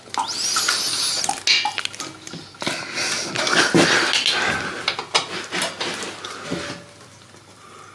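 Irregular metallic clinks, knocks and scrapes of a wrench working the 13 mm oil drain plug loose under a Puch X30 moped's engine, dying down after about seven seconds.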